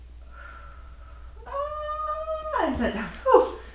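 A cat meowing: a long, high, drawn-out meow that falls in pitch at its end, followed by a shorter, louder falling meow near the end.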